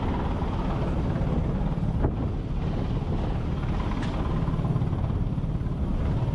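Rescue helicopter's rotor beating steadily as it hovers close by, with a single brief click about two seconds in.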